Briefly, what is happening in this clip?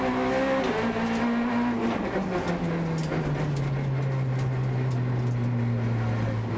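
Peugeot 208 R2 rally car's 1.6-litre four-cylinder engine, heard from inside the cabin, revving up and dropping back again and again through gear changes at speed.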